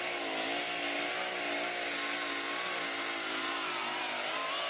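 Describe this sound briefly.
Supercharged engines of super modified two-wheel-drive pulling trucks running at full throttle while dragging a weight-transfer sled, their pitch wavering as the revs rise and fall.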